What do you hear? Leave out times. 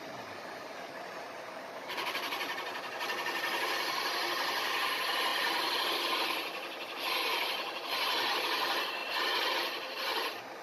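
Jig boring machine running and boring a ZIL truck brake drum's hub, metal cutting metal.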